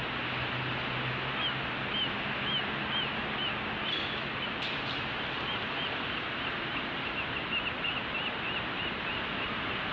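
A run of short, high chirps, repeated about two a second and quickening near the end, over a steady hiss, with a few faint clicks about halfway through.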